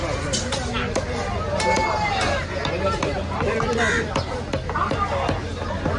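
A heavy fish-cutting knife chopping a big diamond trevally into chunks on a round wooden chopping block: sharp, hard chops of the blade through the fish into the wood, about two a second at a steady working pace.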